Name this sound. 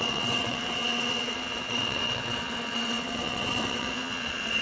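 hand mixer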